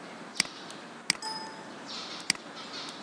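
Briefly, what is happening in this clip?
Computer mouse clicking.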